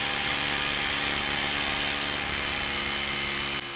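Rotary hammer drill boring into a concrete foundation beam, running steadily with a motor whine over the hammering. It eases off near the end.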